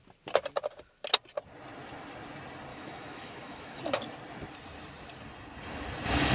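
A few short clicks, then a steady hum inside a car cabin. About six seconds in, the Suzuki Ertiga's air-conditioning blower comes on at its highest fan setting (4), a loud, even rush of air.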